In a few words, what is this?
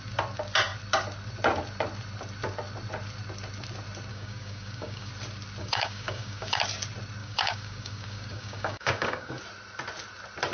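spatula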